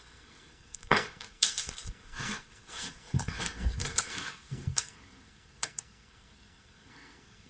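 Handling noise: irregular clicks, rattles and rustles of plastic LEGO parts and a tape measure being handled, busiest in the middle and stopping with a last sharp click about five and a half seconds in.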